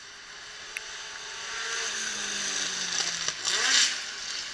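A racing car driving up the hillclimb course and passing close by. The engine builds in loudness and is loudest about three and a half seconds in as it goes past, its pitch falling.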